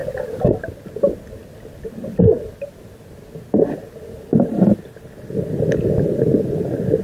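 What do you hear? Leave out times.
Water and bubbles heard through a submerged camera, muffled and low.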